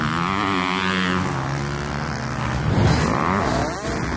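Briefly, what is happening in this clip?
Motocross dirt bikes running on the track, their engines revving up and falling back again and again as they accelerate and shift.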